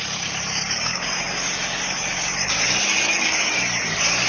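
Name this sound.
tractor engine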